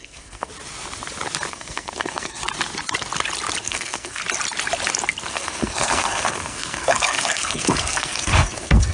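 Water and slush sloshing and trickling in a hole in lake ice as a wooden pole is worked down through it, a dense wash of small clicks that grows louder, with two sharp knocks near the end.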